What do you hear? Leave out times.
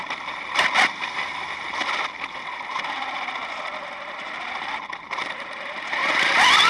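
Thunder Tiger EMTA electric RC monster truck heard from a camera riding on it: the motor and drivetrain whine rising and falling in pitch as the throttle is worked. Long loud full-throttle runs alternate with quieter stretches of coasting and short bursts.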